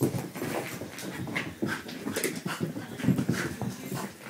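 Border terrier racing around in a burst of zoomies: a rapid, irregular run of paw thuds and scrabbling on carpet and sofa, with the dog's panting.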